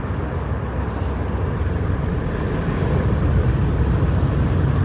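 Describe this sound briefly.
Distant low rumble of a pair of Class 37 diesel locomotives, whose English Electric V12 engines draw slowly nearer and grow gradually louder.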